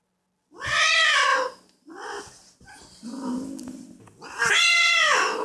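Female tabby cat yowling twice in anger, each long call falling in pitch at the end, with low growling between them: a refusal of the tomcat's attempt to mate.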